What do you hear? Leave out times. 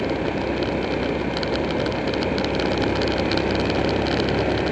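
Buell 1125R motorcycle riding at speed, heard through a bike-mounted camera: a steady rush of wind and road noise over the engine, with a constant fine crackle or rattle.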